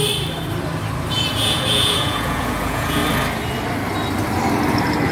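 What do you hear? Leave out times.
Road traffic.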